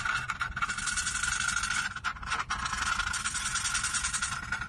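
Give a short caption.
Marker tips scraping across paper in long colouring strokes, a scratchy hiss with a faint squeaky ring, broken by short pauses as the pen lifts.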